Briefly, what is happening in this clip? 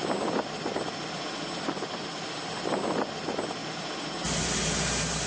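A few short knocks of metal tooling being handled.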